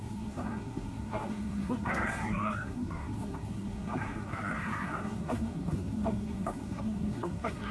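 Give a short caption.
Five-day-old Labrador Retriever puppies squeaking faintly as they nurse.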